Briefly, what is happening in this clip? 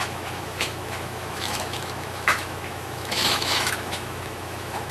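Hands handling a folded paper medallion and a feather boa on a tabletop: scattered soft rustles, crinkles and small taps.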